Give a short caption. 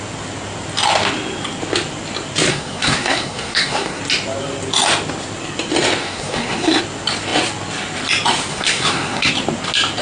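Close-up eating sounds of panipuri: crisp puri shells crunching and cracking, with chewing in between.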